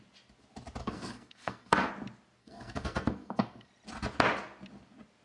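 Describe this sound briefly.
Domestic cat meowing over and over.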